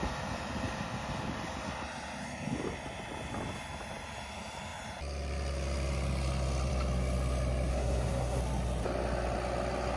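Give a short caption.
Tractor engine running steadily while pulling a seed drill.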